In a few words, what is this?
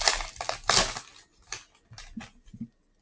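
card pack wrapper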